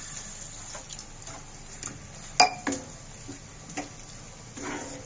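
A wooden spatula stirring mushroom masala in a cast iron skillet, knocking against the pan several times, the loudest about two seconds in, over a steady sizzle from the pan.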